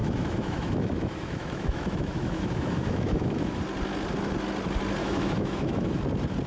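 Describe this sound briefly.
Four-wheel-drive vehicle driving on a rough unpaved mountain track: the engine running under a continuous uneven rumble and rattle from the vehicle jolting over the dirt and stones.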